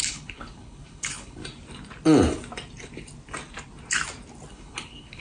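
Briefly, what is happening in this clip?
A man chewing sauced boneless chicken wings close to the microphone: quiet, irregular wet mouth clicks and smacks.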